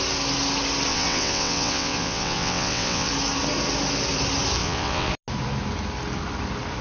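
Spinach and mutton frying in oil in a karahi, a steady sizzle while a spatula stirs it. A brief dropout comes about five seconds in, after which the stew simmers and bubbles.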